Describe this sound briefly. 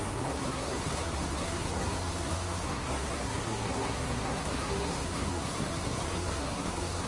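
Water pouring over a weir, a steady rush of white water, with a fire boat's engine humming low underneath as the boat works across the weir.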